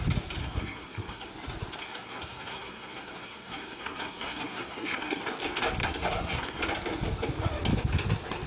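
Young Andalusian-Clydesdale cross horse trotting on arena sand while pulling a two-wheeled training cart: muffled hoofbeats and the rattle of the cart. Low rumbling bursts come near the start and again from about five and a half seconds in.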